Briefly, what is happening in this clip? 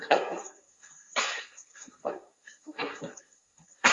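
A man breathing hard from exertion during burpees.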